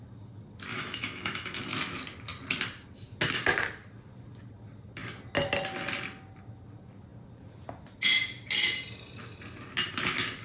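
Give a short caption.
Ice cubes clinking against glass as they are picked by hand out of a glass bowl and dropped one at a time into a stemmed glass: a dozen or so sharp clinks at irregular intervals, with soft handling between them.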